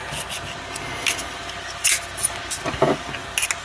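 Small clicks and scrapes of a steel knife blade working against the hard plastic case of a car key fob as the button insert is pried loose; a few scattered ticks, the sharpest about two seconds in.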